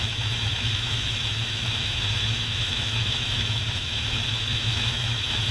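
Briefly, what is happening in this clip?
Motorcycle engine running at a steady cruise with wind rushing over the bike-mounted camera, a low drone and hiss that hold even, with no gear changes or speed changes.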